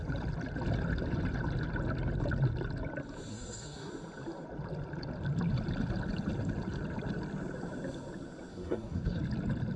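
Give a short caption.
A scuba diver breathing through a regulator underwater.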